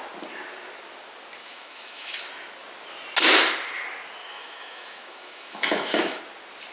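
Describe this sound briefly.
Wire strippers cutting and stripping electrical cable to make pigtails: a series of sharp snips and clicks with rustling of the cable.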